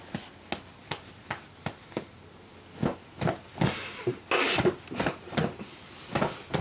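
Soft thumps of a hand puppet striking a sleeping child's head and pillow: a run of light, evenly spaced taps about two or three a second, then louder, more irregular hits with a burst of bedding rustle about four and a half seconds in.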